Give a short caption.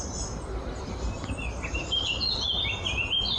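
Birds singing in the background.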